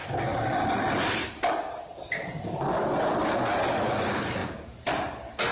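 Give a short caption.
Skateboard wheels rolling over tiled paving and a concrete ramp, with several sharp clacks of the board hitting the ground.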